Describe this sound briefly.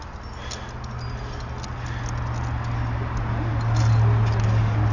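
Metal climbing gear (carabiners and cams racked on a harness) clinking and clicking in short irregular jingles as the climber moves and sorts gear.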